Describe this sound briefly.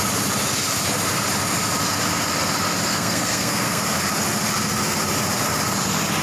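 Steady street background noise: traffic running with indistinct voices.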